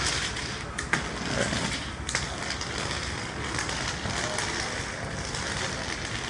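Handling noise from a phone held against clothing while walking: rustling with a few small bumps and clicks. Behind it is a steady rushing noise, rain and wind on an open ship deck.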